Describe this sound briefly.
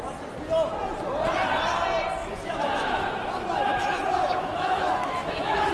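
Overlapping voices of coaches and spectators calling out in a large sports hall.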